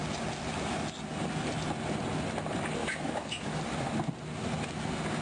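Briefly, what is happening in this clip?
Sany SR150C hydraulic rotary piling drill rig running steadily at work, its engine and hydraulics making a continuous mechanical noise.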